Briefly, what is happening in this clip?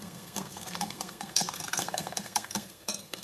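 Wire balloon whisk beating a liquid egg, sugar and oil mixture in a glass bowl.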